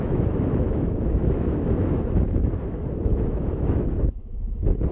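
Strong wind buffeting the microphone, a loud low rumble that drops briefly about four seconds in.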